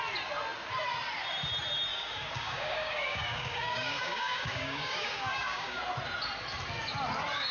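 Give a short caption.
Indoor volleyball play in a large, echoing gym: the ball being struck and bouncing, sneakers squeaking on the sport court, and players and spectators calling out and chattering.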